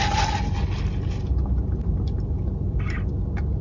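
Steady low rumble inside a car cabin, with a few short squeaky slurps of a drink being sipped through a straw near the end.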